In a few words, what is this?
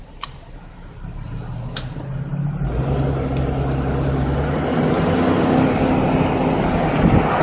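siren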